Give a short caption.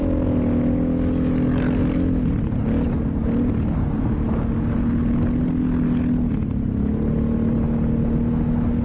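Kawasaki KFX700 ATV's V-twin engine running under load, heard from on board.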